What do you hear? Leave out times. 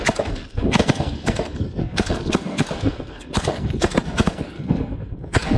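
Sustained live fire from several rifles at close range: dozens of shots coming irregularly and often overlapping, with only brief lulls.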